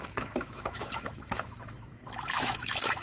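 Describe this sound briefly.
Thick muddy water sloshing and squelching as a hand gropes through it for fish.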